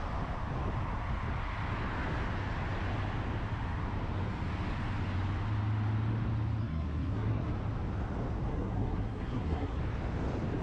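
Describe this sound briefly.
Strong wind buffeting the microphone as a constant low rumble, with road traffic going past.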